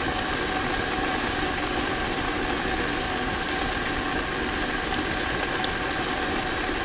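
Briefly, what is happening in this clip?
A steady mechanical hum carrying a few faint steady tones.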